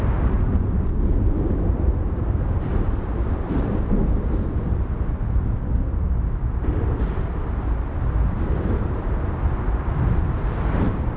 nr Bray. Under M4 motorway bridge
Cars on the M4 motorway passing over the River Thames bridge. (Slight clipping occurs)